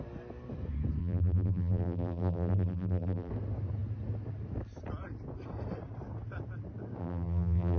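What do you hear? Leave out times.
Mazda MX-5 Miata (NA) four-cylinder engine accelerating, heard from inside the car, its pitch climbing several times in turn as it pulls through the gears. Over the later half it gives way to rougher road and wind noise with a low engine rumble.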